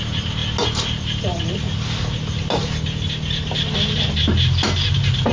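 Metal ladle stirring and scraping food in a wok, with a handful of sharp clinks of metal on metal spread unevenly through the stir-frying.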